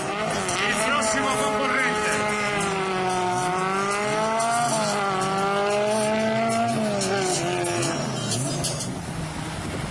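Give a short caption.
Autobianchi A112's small four-cylinder engine revving hard through a tight cone slalom, its pitch climbing and dropping again and again as the driver accelerates, lifts off and shifts gear, with tyre squeal in the turns.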